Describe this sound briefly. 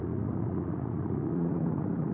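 Truck-mounted Eschlböck Biber 84 drum wood chipper running steadily under load while chipping scrap boards fed in by its loader crane.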